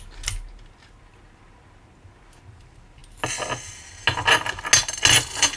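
A few light metallic clicks from a Euro cylinder and its key being handled. Then, over the last two and a half seconds, a clatter of sharp clicks and rattles as the cylinder's plug is pulled out with the key, its circlips removed, and the small brass pins and springs spill and scatter onto the desk mat.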